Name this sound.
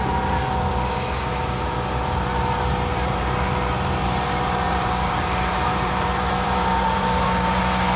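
tractor engine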